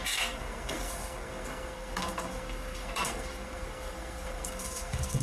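Soldering tools being handled: three short metallic clicks and clinks, then a dull thump near the end, over a steady faint hum.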